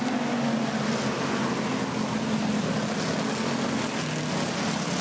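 Several dirt-track stock car engines running together in a steady, loud drone as a pack of cars circles the oval.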